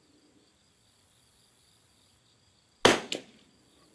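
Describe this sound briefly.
CZ455 Varmint .22 rimfire rifle firing RWS R50 ammunition from the bench.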